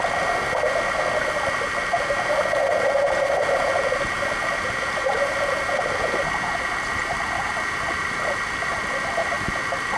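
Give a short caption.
Underwater ambience heard through a camera held below the surface while snorkelling.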